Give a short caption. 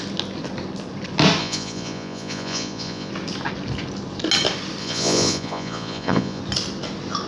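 Eating adobo and rice by hand from a plate: scattered light clicks and scrapes of fingers gathering food against the plate, mixed with chewing and mouth sounds, and a few louder knocks.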